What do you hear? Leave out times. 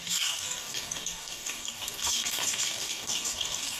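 Masala-coated chicken pieces sizzling as they shallow-fry in hot oil with curry leaves and green chilli. The sizzle swells louder several times as more pieces go into the oil.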